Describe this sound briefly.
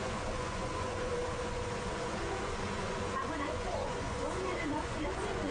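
Electric trolleybus running at a steady speed through a rock tunnel, heard from inside the cabin: a continuous rumble of the ride with a steady, even-pitched whining hum over it.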